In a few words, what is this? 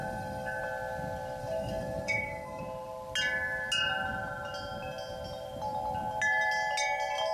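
wind chime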